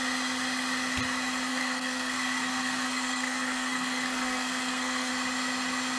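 Handheld heat gun running steadily, a constant motor hum under the rush of hot air blowing onto a joint being heated for soldering.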